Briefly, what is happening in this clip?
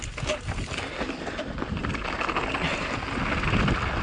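Mountain bike rolling fast down a dry dirt trail.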